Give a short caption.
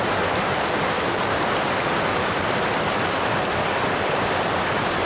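A steady, even rushing noise that holds at one level throughout, without gusts, beats or distinct events.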